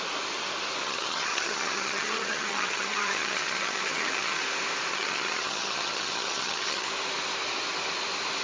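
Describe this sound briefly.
Electric nail file with a coarse sanding band running at high speed, with a steady whirring hiss as it sands gel colour off a nail.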